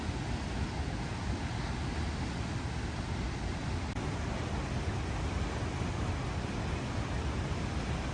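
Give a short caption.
Huka Falls on the Waikato River: a steady, unbroken rush of high-volume whitewater pouring through the narrow rock chute and over the falls.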